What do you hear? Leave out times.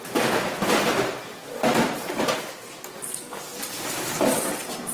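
CRT computer monitors being set down and slid into place on a pallet: irregular knocks and thuds of their plastic casings, with several longer scraping slides.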